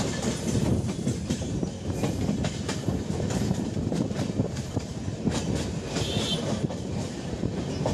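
Indian Railways passenger coach running along the track, heard from the coach's side: a steady, loud rumble of wheels on rail with frequent irregular clicks.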